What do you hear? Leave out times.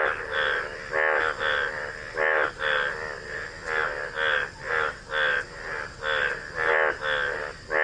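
Indian bullfrog mating calls.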